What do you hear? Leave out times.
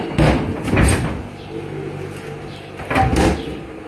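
Small refrigerator door being shut with a sharp knock.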